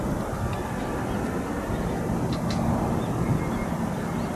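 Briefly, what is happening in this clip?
Steady low outdoor rumble of wind across an open tidal flat.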